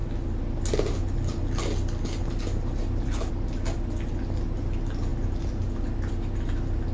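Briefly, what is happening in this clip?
A raccoon eating dry chips, with irregular crisp crunches and clicks that come in short bursts. A steady low hum runs underneath.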